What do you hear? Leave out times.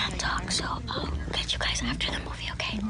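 Whispered speech close to the phone's microphone, soft and breathy, over a faint steady low hum.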